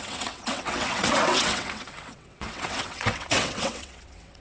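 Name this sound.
rummaging debris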